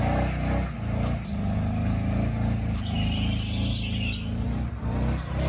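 Pickup truck doing a burnout: its engine is held at high revs with the rear tyres spinning on the pavement, and the revs rise and dip a little. A brief high-pitched sound joins in about three seconds in.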